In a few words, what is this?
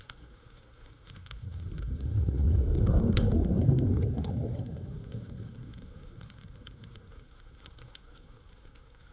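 fireplace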